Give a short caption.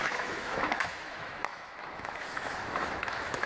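Hockey skate blades scraping and carving on the ice close to the net, with many sharp clacks of sticks and puck.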